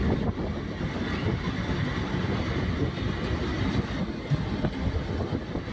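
Steady rumble of a moving vehicle's engine and road noise, heard from on board as it drives along.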